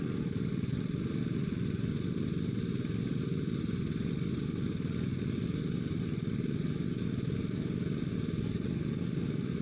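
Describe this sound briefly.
Steady low drone of a small engine running without change.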